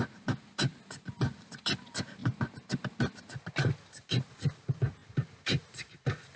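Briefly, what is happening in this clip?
A person beatboxing into a handheld microphone cupped at the mouth.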